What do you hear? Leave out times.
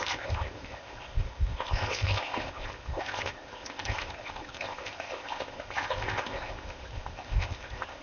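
Small waves lapping and splashing at the water's surface, in a few brief splashes, over low gusty wind rumble on the microphone.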